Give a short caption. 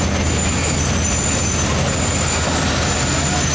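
Passenger train coaches rolling slowly into the station, wheels rumbling on the rails, with thin high-pitched brake and wheel squeals that come and go as the train slows.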